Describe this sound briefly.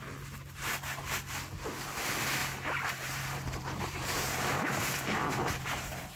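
A yellow HDX sponge soaked in thick suds, squeezed and worked by hand, giving wet squishing and popping foam sounds in uneven bursts.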